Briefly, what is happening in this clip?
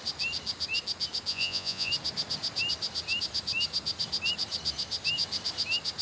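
Tropical rainforest frog and insect chorus fading in: a fast, steady high-pitched trill throughout.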